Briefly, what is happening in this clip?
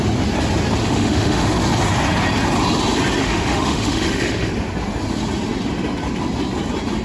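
Freight cars of a mixed freight train rolling past: a steady, loud rumble with wheels clacking on the rails.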